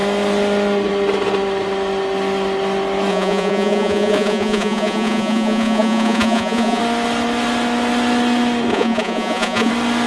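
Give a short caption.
Onboard sound of an Indy Lights race car's turbocharged four-cylinder engine at high revs, holding a steady note that slowly climbs.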